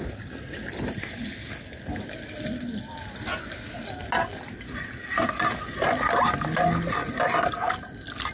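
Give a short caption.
Food cooking in a metal pot over a wood fire: a faint steady hiss.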